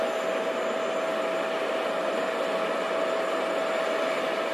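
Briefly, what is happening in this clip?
Boeing 777-9's GE9X turbofan engines on approach and landing: a steady broad rush of jet noise with a steady high whine running through it.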